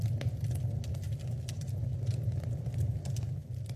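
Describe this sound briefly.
Wood fire in a fireplace crackling, with many quick, irregular pops and snaps over a steady low rumble.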